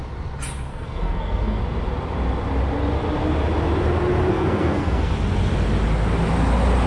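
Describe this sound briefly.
Articulated city buses at a stop.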